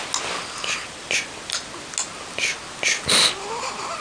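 Scattered soft clicks and breathy, whispery sounds during a newborn's bottle-feed, followed about three seconds in by one short, loud squeak from the baby that rises in pitch.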